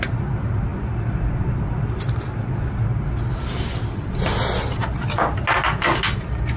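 Light handling of disassembled plastic keyboard parts: a brief rustle about four and a half seconds in, then a run of short plastic clicks and taps near the end, over a steady low hum.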